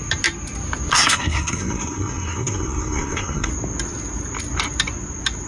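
Small clicks and rustles of hands working braided fishing line through the eye of a large plastic jerkbait lure while tying a uni knot, with one brief louder rustle about a second in. A steady faint high-pitched tone runs underneath.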